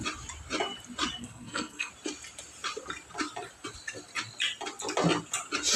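Eating by hand from steel plates: irregular small clicks and smacks of fingers mixing rice against the plates, with one louder noisy burst near the end.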